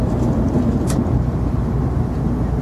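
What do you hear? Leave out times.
Steady low rumble of an N700 series Shinkansen train running, heard from inside the passenger cabin.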